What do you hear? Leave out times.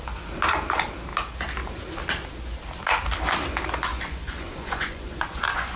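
Plastic clicks, taps and rattles from handling a toy RC car's pistol-grip remote control while fitting battery cells into its battery compartment. The clicks come irregularly.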